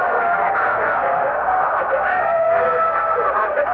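Several men's voices shouting and calling together without clear words: a radio-drama crowd of soldiers, some voices holding long calls. The recording is a narrow-band vintage radio broadcast.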